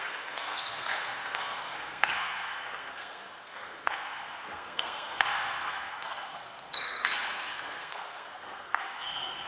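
Table tennis rally: the celluloid-type ball clicking sharply off the bats and table, roughly once a second, each hit echoing and dying away in a large gym hall.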